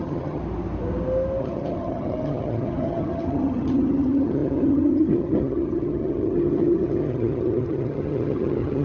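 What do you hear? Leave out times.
Electric train accelerating.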